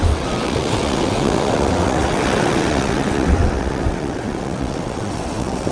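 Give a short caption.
Ocean waves breaking on a beach.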